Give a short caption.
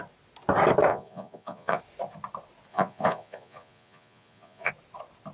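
Irregular metallic clicks and taps of pliers and the steel parts of a century-old front-door lock as its bolt and lever spring are worked back into place.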